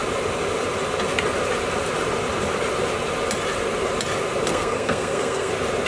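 Curry sizzling in a metal pan over a gas burner, a steady hiss, while a ladle stirs and scrapes through it, tapping the pan with a handful of sharp clicks.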